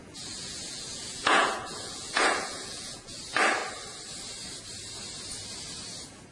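Staple gun firing three sharp shots into a pool table rail, about a second apart, as the cloth is fastened down, over a steady high hiss.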